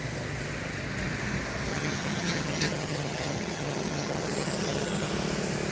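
An engine running steadily, with a few brief clicks.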